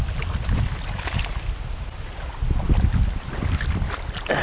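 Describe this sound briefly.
Wind buffeting the microphone in low gusts, with short splashes and rustles as a small zander is drawn through the shallows to the bank and taken by hand.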